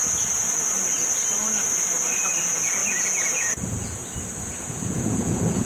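Steady, high-pitched drone of insects calling in the vegetation. About three seconds in, it cuts abruptly to a fainter drone with wind rumbling on the microphone.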